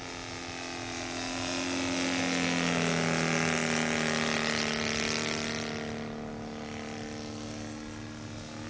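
Saito FG-61TS 61cc four-stroke gasoline twin on a large radio-controlled XCub model plane making a low flyby. The engine's drone swells to its loudest about two and a half to three and a half seconds in, drops in pitch as the plane passes overhead, then fades.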